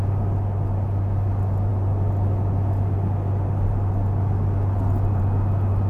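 Steady road and engine noise heard from inside a car cruising at highway speed, with a strong, constant low drone.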